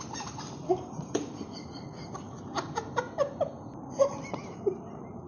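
A puppy moving about a hard tiled floor with a rope toy: scattered light clicks and taps, with a few short, faint squeaky sounds in between.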